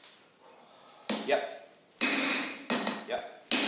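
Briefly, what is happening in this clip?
Hand hammer and striker's sledgehammer blows on red-hot steel over an anvil, each with a short metallic ring, as a top fuller's end is drawn out.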